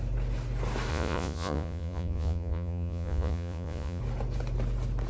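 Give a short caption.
Pair of denim jeans being unfolded and handled, the fabric rustling.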